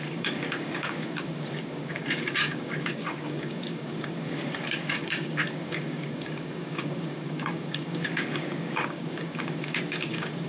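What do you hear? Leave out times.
Papillon eating dry kibble from a Nina Ottosson Dog Tornado plastic puzzle feeder: crunching and nosing the kibble out, with sharp clicks of kibble and plastic tiers knocking.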